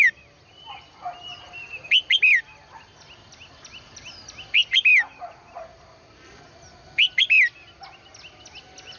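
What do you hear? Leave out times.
Female red-whiskered bulbul calling.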